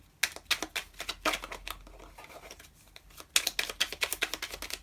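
Lenormand cards being shuffled by hand: runs of quick card flicks and slaps in two spells, one starting about half a second in and another about three and a half seconds in, stopping suddenly at the end.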